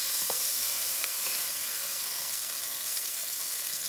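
Cubes of wild boar meat sizzling steadily as they sear in a hot stainless steel pot, with a ladle stirring them and giving a few faint scrapes.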